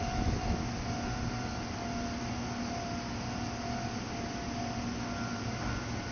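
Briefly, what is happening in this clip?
Railway station sound: a steady electric hum with a thin high tone that breaks off and returns.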